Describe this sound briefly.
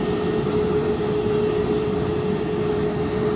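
Airliner turbine noise on an airport ramp: a steady rushing with one constant high whine through it.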